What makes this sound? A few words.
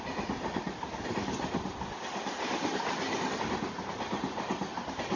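train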